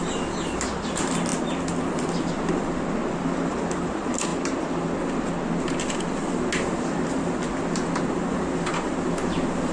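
Scattered sharp plastic clicks and handling noise as a phone clamp is fitted onto the pivot mount of a chest-strap harness, over a steady low hum.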